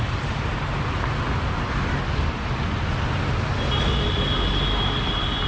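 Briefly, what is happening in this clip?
City street traffic: engines running in a steady rumble.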